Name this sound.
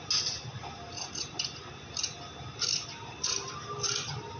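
scissors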